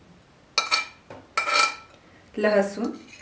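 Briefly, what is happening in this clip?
Steel spoon scraping and knocking against a ceramic plate as chopped green chilli and garlic are pushed off into a bowl: about five short scrapes, each with a brief ringing clink.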